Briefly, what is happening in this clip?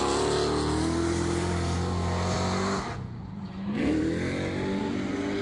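Formula Drift cars drifting at full throttle: the engines rev up in rising sweeps, with several engine tones overlapping, over tyre noise.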